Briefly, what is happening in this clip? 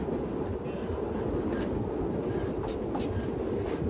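Narrow-gauge light railway train running steadily, heard from aboard a carriage: a continuous rumble of the running gear with the wheels clicking over the rail joints.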